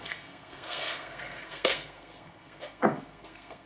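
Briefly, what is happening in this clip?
Scattered small clicks, clinks and taps of small metal lamp holders and a matchbox being handled and set down on a table, with a few brief rustles.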